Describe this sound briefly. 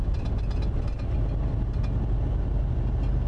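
Steady engine drone and road noise heard from inside a vehicle's cab while driving through a highway tunnel.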